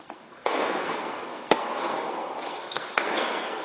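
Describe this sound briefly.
Tennis ball struck by rackets and bouncing on an indoor hard court in a baseline rally.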